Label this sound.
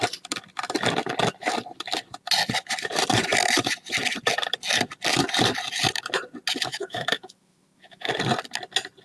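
kitten claws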